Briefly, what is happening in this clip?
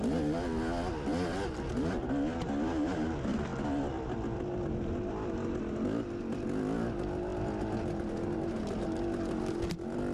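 Dirt bike engine running on a rocky single-track trail, its pitch rising and falling constantly as the throttle is opened and closed.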